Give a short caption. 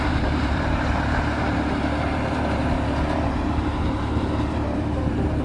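Tractor-mounted PC270-SEH wood chipper running at speed with the tractor engine, steadily chipping leafy birch branches fed into its hopper.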